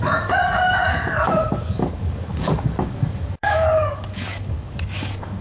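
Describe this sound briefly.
A kitchen knife knocking on a wooden chopping board as a carrot and an onion are cut.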